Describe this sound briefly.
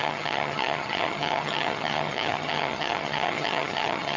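Whiteboard duster rubbing back and forth across the board in quick, even strokes.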